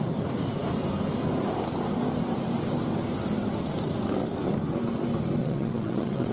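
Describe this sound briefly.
A mass of motorcycles riding past, their engines running and revving up and down in a continuous din.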